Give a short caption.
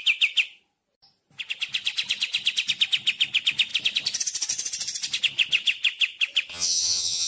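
Two cage songbirds, a cililin (crested jay) and a kapas tembak bulbul, trading long runs of fast, evenly repeated rattling notes. Two kinds of run alternate.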